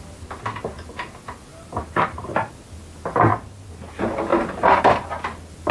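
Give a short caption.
Scattered knocks, clicks and rattles of hands handling a Melitta Barista TS Smart coffee machine and screwdrivers as it is taken apart.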